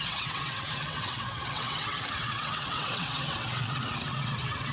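Two toy RC rock crawlers straining against each other in a tug-of-war, their small electric motors and gearboxes whirring steadily under load.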